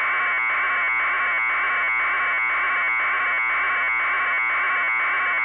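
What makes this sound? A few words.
static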